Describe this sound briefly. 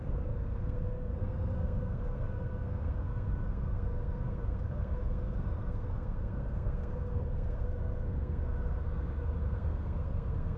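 Volvo VNL 760 semi truck driving steadily, heard from inside the cab: a constant low engine drone and road rumble with a steady hum.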